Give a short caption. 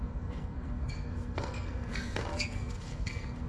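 Tennis ball strikes and bounces on a hard court.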